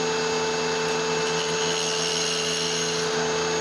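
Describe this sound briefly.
Tile saw running with a steady whine while its blade grinds into a small piece of petrified wood, with a louder gritty hiss several times as the stone is pressed into the blade.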